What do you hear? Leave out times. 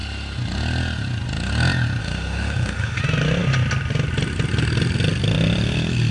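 A small dirt bike engine starts close by.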